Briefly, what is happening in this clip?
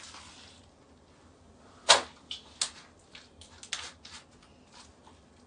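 Metal serving spoon scooping macaroni and cheese out of a large stainless steel mixing bowl into foil pans: soft scraping between a few sharp clanks of the spoon on the bowl.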